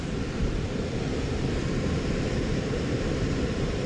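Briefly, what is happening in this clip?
Steady rumble and rush of air from a running air handler blower.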